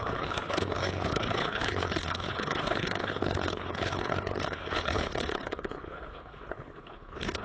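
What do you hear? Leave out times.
New off-road machine's engine being run in while driving over sand, its pitch stepping up and down as speed changes, under a steady rushing noise.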